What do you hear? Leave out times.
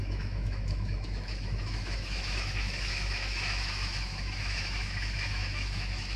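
Broad-bean frying line machinery running: a steady motor hum under a rushing hiss.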